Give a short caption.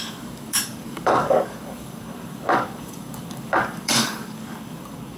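Metal cutlery clinking against dishes in sharp, ringing clinks.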